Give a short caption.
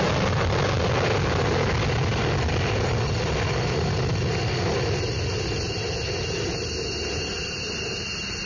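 F-15C Eagle fighter jets taking off on afterburner, their twin afterburning turbofans making a loud, deep rumble. The first takeoff fades as the jet climbs away.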